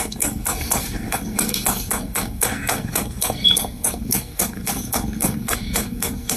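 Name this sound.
clicking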